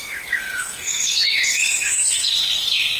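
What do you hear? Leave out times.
Several birds chirping and calling in overlapping bouts of quick, high notes, with short lulls between bouts.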